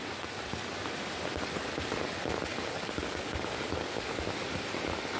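Steady rain falling, with many separate drops tapping sharply through the hiss.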